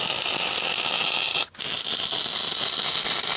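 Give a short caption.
MIG welder arcing while welding steel gussets.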